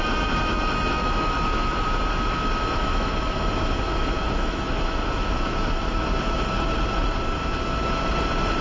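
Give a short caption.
Ultraviolette F77 electric motorcycle at speed in Glide mode: heavy wind and road rush over a thin, steady electric-motor whine.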